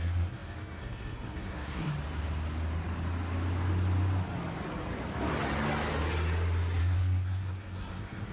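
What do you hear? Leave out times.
Open-sided passenger vehicle on the move, heard from its bench seats: a low engine drone that rises and drops in stretches over steady road and wind noise.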